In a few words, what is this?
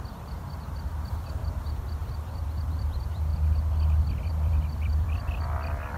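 golf shot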